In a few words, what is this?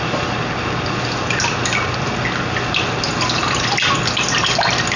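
dripping liquid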